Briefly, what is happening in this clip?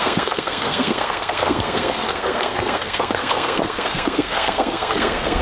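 Splashing and sloshing of people wading and working in a shallow, flowing stream, over the steady run of the water.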